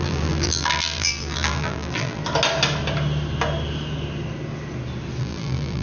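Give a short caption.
Hand tools and loose metal parts clinking and knocking against a Honda GX160 engine as its valve cover is pried off: scattered sharp metallic taps and clanks, a few louder knocks among them.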